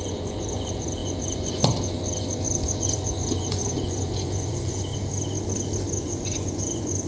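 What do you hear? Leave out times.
Crickets chirping in a steady, evenly pulsing rhythm over a low steady hum.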